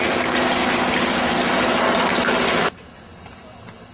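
Steady rushing of water with a low hum beneath it, cut off abruptly about three seconds in, after which it is much quieter.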